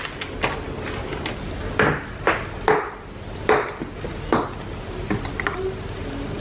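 Snap-lock tabs on the lid of a glass food storage container being unclipped: about five sharp plastic clicks, roughly half a second apart, with lighter handling ticks before them.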